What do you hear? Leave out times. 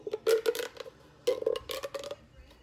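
Plastic pop tube fidget toy being stretched and squashed by hand: three bursts of rapid crackling clicks as its ribbed sections snap open and shut.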